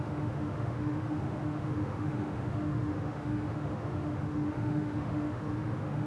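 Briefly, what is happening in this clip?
Steady room tone: a constant low hum with one faint steady tone and even hiss, with no distinct events.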